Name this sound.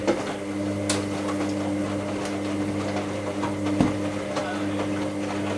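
washing machine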